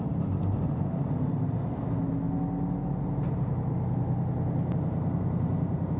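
JR Hokkaido KiHa 54 diesel railcar running, heard from inside the car: a steady low engine and running-gear rumble, with two faint clicks midway.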